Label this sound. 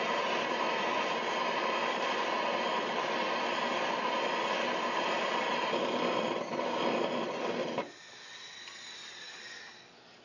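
propane torch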